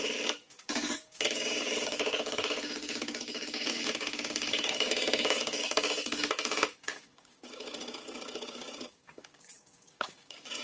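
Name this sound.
wire brush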